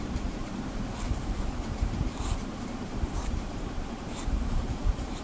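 Noodler's Ahab fountain pen's steel flex nib scratching across notebook paper as cursive letters are written, a series of short, irregular scratches.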